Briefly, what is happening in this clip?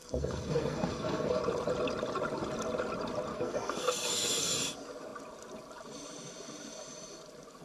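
Scuba diver's breathing through a regulator, heard underwater.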